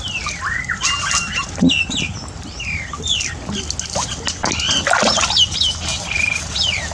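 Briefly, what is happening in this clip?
Shallow muddy water splashing and sloshing as someone wades and gropes in it by hand, with irregular splashes and drips.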